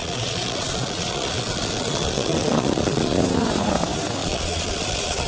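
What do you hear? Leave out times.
Several HAL Dhruv helicopters flying overhead in a display: a steady drone of rotor and engine noise.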